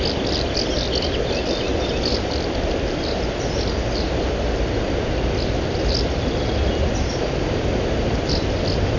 Volarje, Tolmin, Slovenia - Soča near vilage Volarje
River soča and some birds singing.
Recorded with ZOOM H5 and LOM Uši Pro, Olson Wing array. Best with headphones.
Slovenija